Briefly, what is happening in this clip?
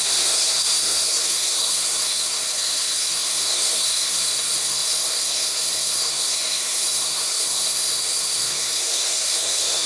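Small AVATAR YD-711 (AT-99) toy quadcopter's four electric motors and propellers whining steadily, the pitch wavering up and down as the throttle changes. The quadcopter stays on the floor without lifting off.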